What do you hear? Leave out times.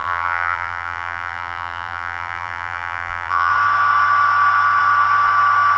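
Sound from an H0-scale model of an ÖBB 2043 diesel locomotive.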